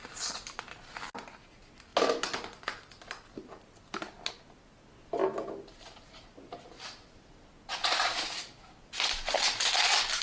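Plastic wrapping crinkling in short bursts as it is peeled off the lid of a glass food container, then louder, longer crinkling of brown packing paper being pulled off a drinking glass over the last few seconds.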